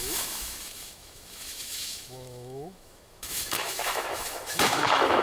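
Shotgun fired twice, about a second apart, at a flushing pheasant; the second shot has a long echoing tail.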